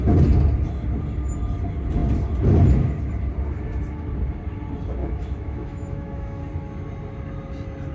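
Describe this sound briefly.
Class 385 electric multiple unit running, heard inside the carriage.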